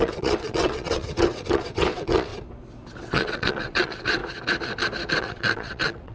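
Hand coping saw cutting a cope into MDF baseboard, quick back-and-forth strokes about three to four a second, the blade biting on the downstroke. The pitch of the blade's buzz steps higher about halfway through as the cut follows the profile.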